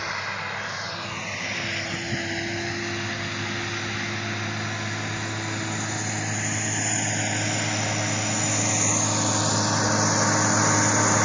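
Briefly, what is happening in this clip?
John Deere tractor's diesel engine running steadily while pulling a disc harrow through soil.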